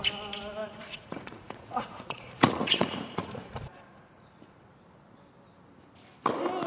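Tennis balls being struck by rackets and bouncing on a hard court: a series of sharp knocks, the loudest about two and a half seconds in, with voices alongside. The sound drops suddenly to a faint hush about three and a half seconds in, and voices and hits return near the end.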